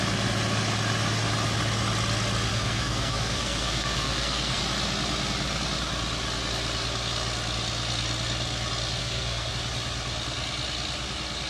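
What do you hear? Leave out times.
Class 03 diesel shunter D2128's Gardner eight-cylinder engine running with a steady low drone as it works a rake of coaches past, over the rumble of the coach wheels on the track. It grows louder as the shunter comes by and fades as it moves away.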